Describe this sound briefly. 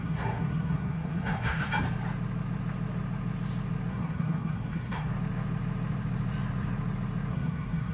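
Blue Bird school bus engine idling steadily.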